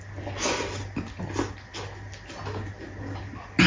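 Close-up eating sounds as a mouthful of rice is eaten by hand: soft chewing and mouth noises. Near the end comes one sudden, much louder burst from the eater's mouth and throat.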